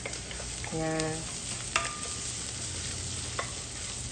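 Garlic, ginger and chili flakes sizzling in a hot stainless steel wok while a wooden spatula stirs and scrapes them, with a few sharp taps of the spatula against the pan, one ringing briefly.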